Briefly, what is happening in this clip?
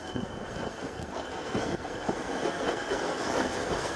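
Rigid plastic ahkio sled hull sliding and rumbling over snow as it is towed.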